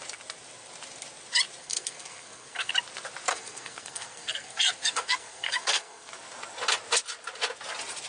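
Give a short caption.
Loose metal car parts being rummaged through and lifted out of a car's trunk.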